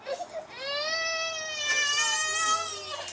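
A toddler crying: one long, high wail of about two and a half seconds that starts just under a second in and rises at first before holding.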